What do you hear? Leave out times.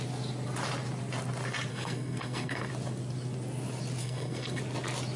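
A knife scraping the crust of a bread roll in short, irregular crunchy strokes.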